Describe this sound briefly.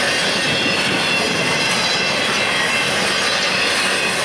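BNSF double-stack intermodal train passing close by: the steady noise of its well cars' wheels running on the rail, with faint thin high tones over it.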